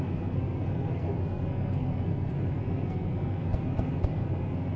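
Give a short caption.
Tractor engine running steadily under load while pulling a tillage implement, heard from inside the cab as a loud, constant drone.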